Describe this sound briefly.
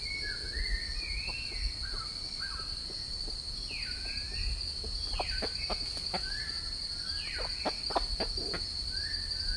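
Steady high-pitched insect drone with small birds chirping in short falling notes throughout.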